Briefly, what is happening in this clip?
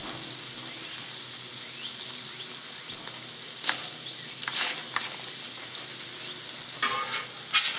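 Chicken and melted cheese sizzling on a hot steel flat-top griddle, a steady hiss.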